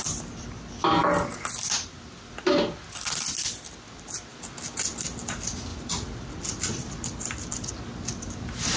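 African grey parrot biting and tearing at a chunk of watermelon with rind held in its foot: several faint, irregular crunching bites, most of them in the first few seconds.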